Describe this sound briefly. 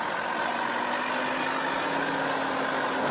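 Heavy logging truck engines working under load. First a loaded log truck's engine pulls steadily uphill.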